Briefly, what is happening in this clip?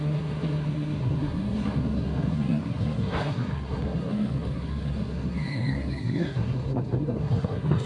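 Caterpillar 320C hydraulic excavator's diesel engine running under load, its pitch shifting as the hydraulics work, while the bucket smashes a concrete block wall. Repeated crashes and scraping of breaking concrete and rubble.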